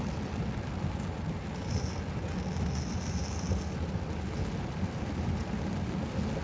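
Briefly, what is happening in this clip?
Heavy rain beating on a car's roof and windshield, heard from inside the cabin, over a steady low rumble.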